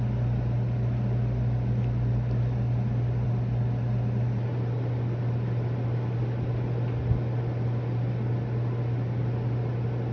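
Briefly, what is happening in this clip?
Steady low hum of an electric fan running in a room.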